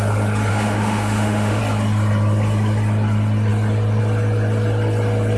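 A small boat's motor running steadily, a constant low hum that does not change in pitch.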